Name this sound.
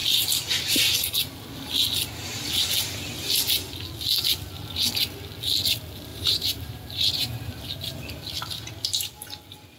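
food handling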